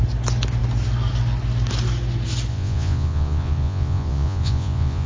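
Classroom room tone: a steady low hum, with a few faint clicks and taps scattered through it.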